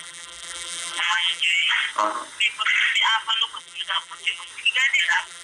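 Speech: a person talking, with the thin, narrow sound of a phone line.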